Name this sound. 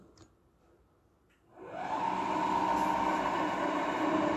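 table saw motor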